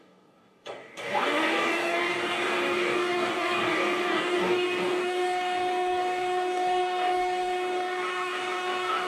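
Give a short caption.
Hoover Cyclonic corded stick vacuum (SH20030) switched on with its brush roll engaged: a couple of clicks.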